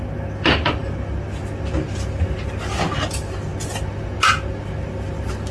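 Glass bowls knocking on a glass-ceramic cooktop: a sharp clink with a quick second tap under half a second in, and another single sharp clink a few seconds later.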